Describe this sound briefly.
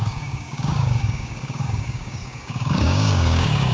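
Dirt bike engine running at low revs.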